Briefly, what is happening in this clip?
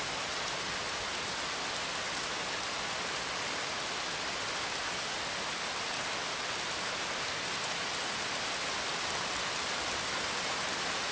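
Steady rain sound.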